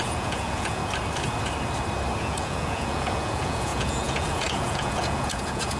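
Scattered light metal clicks and taps from hands fitting the choke linkage and a bolt on a Briggs & Stratton lawnmower carburetor, the sharpest few coming close together near the end, over a steady low background hum.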